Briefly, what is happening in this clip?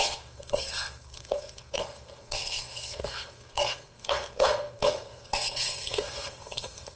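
A spoon stirring and mashing a thick, damp mixture of carrot pulp and ground seeds in a bowl.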